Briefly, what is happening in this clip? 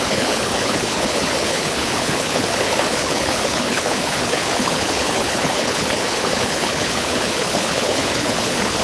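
Mountain valley stream rushing steadily over rocks.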